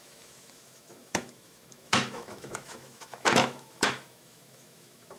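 A black plastic Glock factory pistol case being unlatched and opened: a sharp click, then a few louder plastic clacks and knocks as the latches and lid move, and two small ticks near the end.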